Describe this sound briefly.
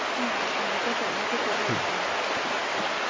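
Steady rushing of a fast, shallow river running over rocks.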